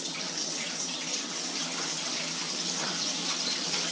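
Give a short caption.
Food sizzling and crackling as it fries in hot oil in a pan.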